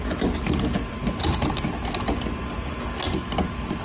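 Scattered soft clicks and taps of electrical wires being handled and tucked into a plastic switch box.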